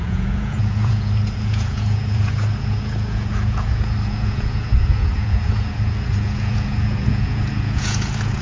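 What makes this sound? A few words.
motor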